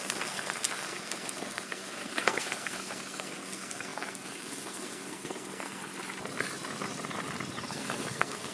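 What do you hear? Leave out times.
Chicken soup boiling hard in a metal wok over a wood fire: steady bubbling with many small pops.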